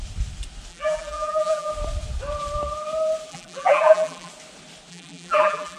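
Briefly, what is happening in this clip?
Rabbit-hunting beagles baying while running a rabbit.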